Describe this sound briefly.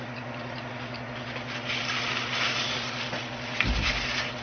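Paper napkin rustling as hands are wiped, over a steady low hum.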